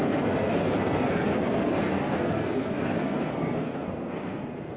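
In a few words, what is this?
train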